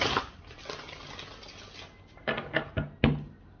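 A deck of tarot cards being shuffled by hand: a loud rush of cards near the start that settles into a softer riffling, then a few short sharp taps about two and a half to three and a half seconds in.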